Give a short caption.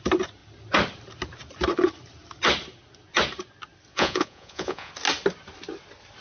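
Chopping with a blade into wood.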